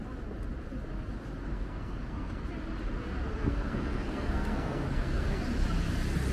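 City street traffic: a car drives past close by, its tyre and engine noise swelling over the second half and loudest near the end before easing off, with voices of people on the footpath.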